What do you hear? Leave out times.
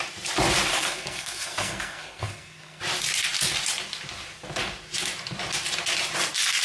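Bags and camping gear being handled and dropped onto a wooden floor: several dull thuds.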